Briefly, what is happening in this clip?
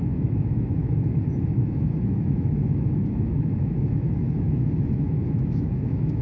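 Airliner cabin noise on the landing approach: a steady, deep rumble of engines and airflow heard from inside the cabin.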